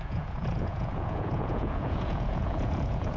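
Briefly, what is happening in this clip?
Wind buffeting the microphone and the tyre rumbling over sand as a bike rides fast across dunes.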